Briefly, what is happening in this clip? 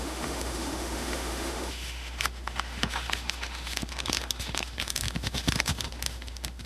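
Crinkling plastic packaging and light clinks of tableware as a packet of dried bonito flakes is opened and shaken into a paper cup of instant soup.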